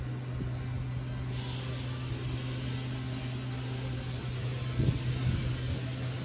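Steady machine hum at one constant low pitch, with a hiss that grows brighter about one and a half seconds in and a brief low bump a little after halfway.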